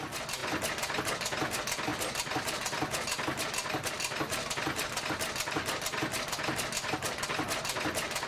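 Pencil-stamping machine running with a rapid, even clatter of clicks as it presses the lettering onto coloured pencils.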